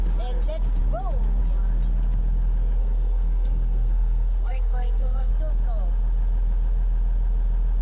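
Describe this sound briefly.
Mercedes-Benz 813 truck's diesel engine idling steadily, heard from inside the cab.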